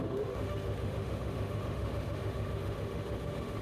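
Electric sewing machine starting suddenly and running steadily at a fast, even stitching pace as a seam is sewn across pieced quilt-block fabric.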